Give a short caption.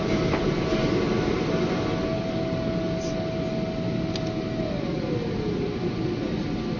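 Jet airliner's engines at takeoff power, heard from inside the cabin: a loud, steady rumble with a thin whine over it, through liftoff and into the climb.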